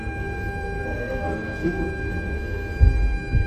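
Steady equipment hum: a low rumble under a constant high whine, with a low knock about two and a half seconds in.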